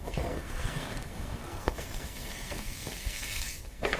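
Fine embossing powder pouring off a folded sheet of paper into its jar: a soft, grainy hiss that grows stronger near the end.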